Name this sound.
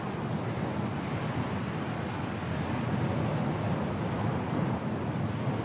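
wind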